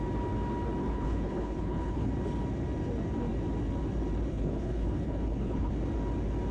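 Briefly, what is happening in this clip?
Steady, loud cabin noise of an Airbus A320neo under power: jet engine and airflow noise, with a faint high whine held at an even pitch.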